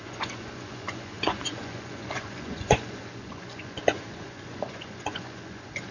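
Pieces of fried tofu dropped one at a time into a pot of chicken broth: scattered soft plops and small splashes, about a dozen, at irregular intervals.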